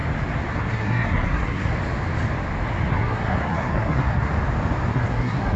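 Road traffic: a steady wash of car noise from the street.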